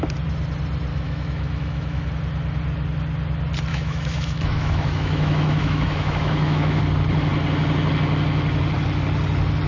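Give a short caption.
Continuous rushing of river water and wind noise on a kayak-mounted camera, with a steady low hum underneath.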